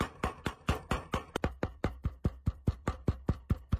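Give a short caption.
Raw chicken being minced with a large steel chef's knife on an end-grain wooden cutting board.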